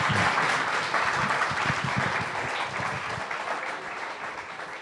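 Audience applauding, the clapping gradually fading away.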